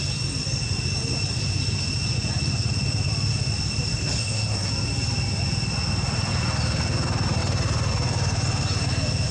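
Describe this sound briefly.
Steady outdoor background: an unbroken high-pitched insect drone over a low, steady rumble.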